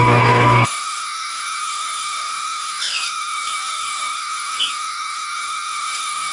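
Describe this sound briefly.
Metal lathe running steadily while a reamer is fed into an oiled bore in a pulley blank, with a low hum and a steady high whine.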